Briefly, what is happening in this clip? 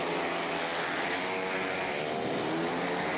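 Several small racing motorcycles revving hard as they race past, their engine notes overlapping and rising and falling as the riders accelerate and shift.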